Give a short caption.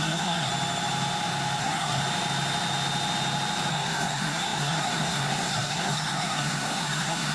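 1987 Siemens Siwamat 285 front-loading washing machine in its final spin.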